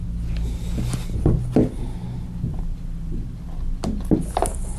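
A few light knocks and clicks as the METABO angle grinder's gear head is set back onto its housing: a pair about one and a half seconds in and another pair a little after four seconds.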